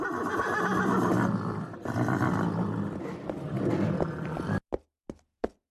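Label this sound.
horse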